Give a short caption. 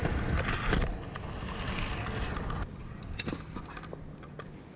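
Stunt kick scooter's wheels rolling over pavement, with wind rumbling on the microphone.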